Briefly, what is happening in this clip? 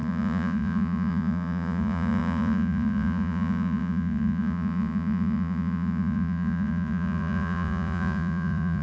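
Honda CBR1000RR's inline four-cylinder engine running at highway speed under a rush of wind noise.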